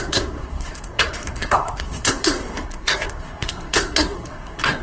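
Hand wrench tightening a wheel's lug nuts: about a dozen sharp metallic clicks, mostly in pairs a fraction of a second apart, each ringing briefly.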